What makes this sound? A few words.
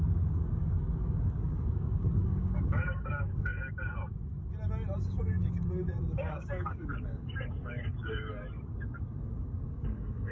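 phone ringtone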